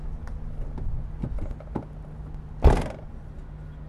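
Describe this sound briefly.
Van door being handled: a couple of clicks and rattles.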